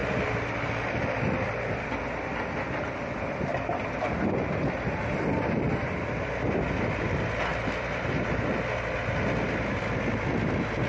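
Caterpillar 312B hydraulic excavator working: its diesel engine runs steadily under load while the boom digs and swings. Several heavy thuds come in the middle and again near the end.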